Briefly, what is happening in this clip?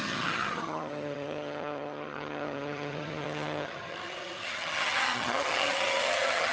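BMW cars passing one after another through a corner on a racetrack, their engines running hard.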